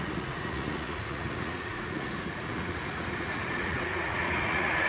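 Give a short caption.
Loaded container wagons of a long intermodal freight train rolling past on electrified main-line track: a continuous rumble and hiss of steel wheels on rail that swells and eases.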